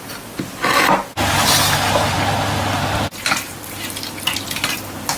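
A quick succession of kitchen sounds: a knife cutting twice on a cutting board, then a couple of seconds of steady hiss, then scattered light clicks and wet sounds as cappellini is tossed in a steel pot.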